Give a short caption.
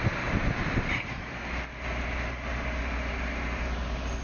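Inside a moving road vehicle.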